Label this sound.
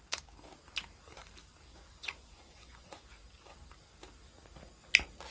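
chewing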